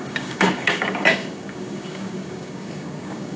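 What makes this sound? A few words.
equipment handling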